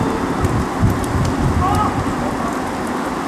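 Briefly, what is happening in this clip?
Wind buffeting the microphone in irregular low gusts over a steady outdoor hiss.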